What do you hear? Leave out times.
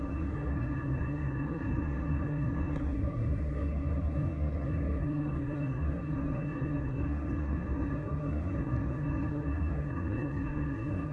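Steady cabin noise of an Airbus A319 jet airliner in flight, heard from inside the cabin: a low rumble with several steady humming tones, unchanging throughout.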